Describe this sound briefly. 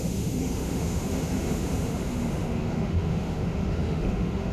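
Cabin noise of a KamAZ-6282 battery-electric bus under way: a steady low rumble of road and tyres.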